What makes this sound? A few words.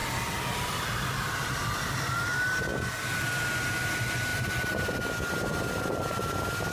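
glider variometer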